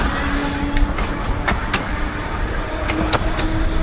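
Narrow-gauge electric tram running on its track: a steady rumble with scattered sharp clicks and knocks from the wheels on the rails, and a faint whine rising slowly in pitch.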